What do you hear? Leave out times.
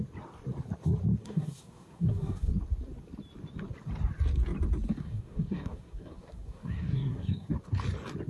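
Lionesses growling in short, low, irregular bursts as they feed together on a kill.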